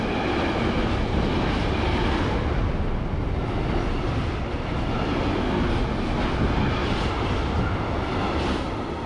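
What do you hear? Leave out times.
Freight train rolling past at close range: a loud, steady rumble of steel wheels on rail, with irregular clacks as wheelsets cross rail joints.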